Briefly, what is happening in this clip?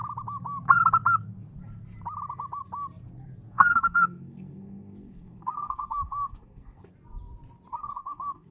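Female zebra dove calling.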